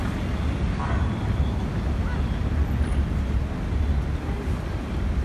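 Steady low rumble of city street traffic, with no distinct events standing out.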